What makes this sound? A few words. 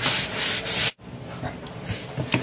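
wiping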